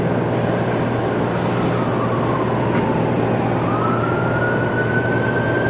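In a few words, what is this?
siren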